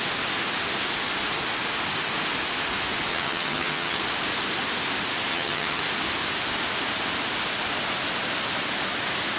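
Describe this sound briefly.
Waterfall running: a steady, unbroken rush of falling water.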